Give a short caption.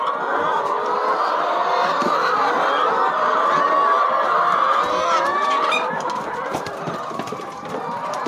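A large flock of brown laying hens clucking and calling together, many overlapping voices without a break.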